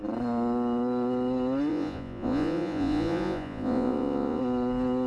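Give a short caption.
1994 Yamaha YZ80's single-cylinder two-stroke engine running hard, heard from the rider's helmet. The pitch climbs through each gear and drops with every shift or roll-off of the throttle, over and over.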